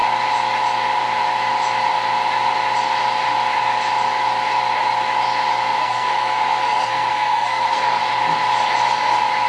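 Steady machine hum with a constant high whine, and two brief scraping rustles near the end.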